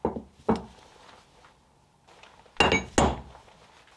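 Cut metal plates set down one on top of another on a workbench, clinking: two light clinks in the first second, then two louder ones close together near the end.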